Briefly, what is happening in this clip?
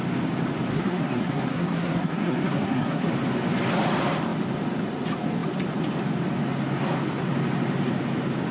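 Steady engine and tyre noise inside a vehicle cab while driving along a highway.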